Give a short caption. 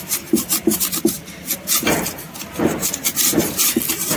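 A knife blade scraping across a block of soft white shale stone in quick repeated strokes, shaving off flakes and powder.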